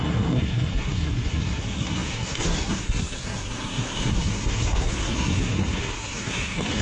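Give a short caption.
Wind buffeting the microphone and tyres rolling on a dirt trail as a mountain bike descends at speed, with scattered short rattles and knocks from the bike over bumps.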